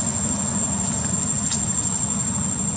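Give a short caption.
Steady outdoor background noise.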